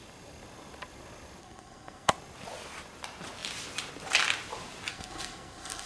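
A single sharp knock about one and a half seconds in, then irregular footsteps crunching over scattered debris and rubble.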